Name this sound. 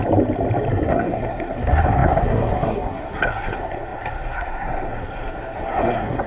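water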